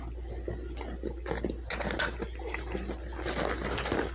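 Close-miked chewing of a mouthful of bacon cheeseburger: wet mouth noises and small smacking clicks, busier near the end.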